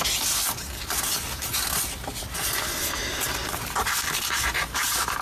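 Paper and card rustling and scraping as tags are slid out of a journal pocket, handled and tucked back in: soft, scattered sounds that get busier and louder in the last two seconds.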